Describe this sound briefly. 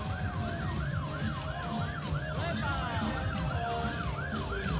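Emergency vehicle siren.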